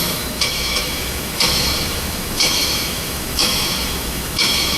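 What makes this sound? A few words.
clock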